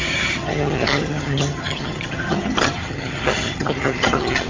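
A metal fork and spoon clinking and scraping against a glass bowl of noodles while eating, with several sharp clinks spread through, over a steady low hum.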